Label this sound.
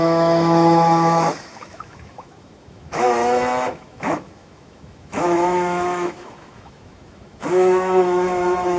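RC boat motor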